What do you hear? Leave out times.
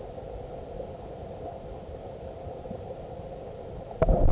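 Steady muffled water noise heard underwater on a river bed.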